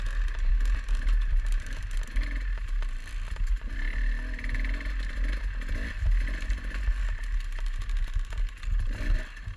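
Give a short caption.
Dirt bike engine revving up and down with the throttle while riding a rough trail, over a heavy low rumble of wind on the microphone.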